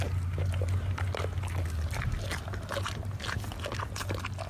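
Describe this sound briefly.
Dogs chewing raw salmon heads: wet, irregular chewing with scattered sharp cracks and crunches of fish bone and cartilage.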